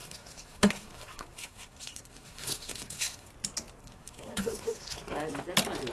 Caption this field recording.
A group of old women are digging oysters, Zoom H6 MS